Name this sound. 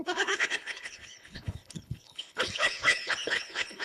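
laughter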